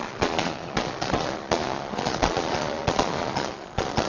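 A multi-shot aerial shell cake firing continuously: a rapid run of sharp bangs as shells launch and burst, about three a second, with crackling between them.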